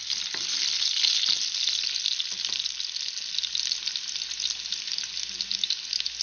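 Chopped garlic sizzling in hot oil in a frying pan: a steady frying hiss flecked with fine crackles and pops.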